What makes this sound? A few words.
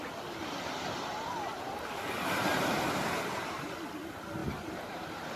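surf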